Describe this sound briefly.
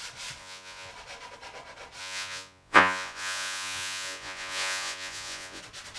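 Hand sanding a painted wooden table base between coats of paint: a scratchy rubbing in spells.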